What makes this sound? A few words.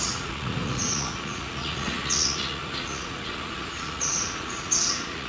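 bird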